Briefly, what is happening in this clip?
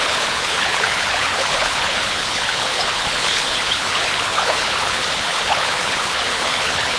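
Small waves lapping and trickling softly against the lake shore, with a few faint bird chirps in the background.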